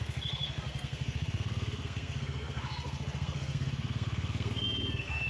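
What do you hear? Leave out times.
Small auto-rickshaw and motorcycle engines idling in stalled traffic.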